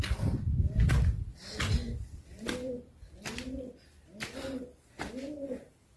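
Pigeon cooing: a run of soft, rising-and-falling coos about one a second, starting about three seconds in. Before the coos there are footsteps on gritty stone steps and a low rumble.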